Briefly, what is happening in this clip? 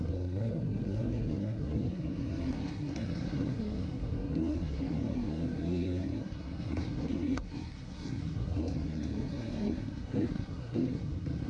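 Dirt bike engine running as the bike is ridden, its revs rising and falling repeatedly with the throttle, with clattering and occasional sharp knocks from the bike over rough ground.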